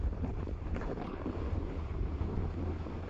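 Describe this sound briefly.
Wind rushing over a chest-mounted action camera's microphone, mixed with the hiss of an alpine snowboard's edge carving groomed snow.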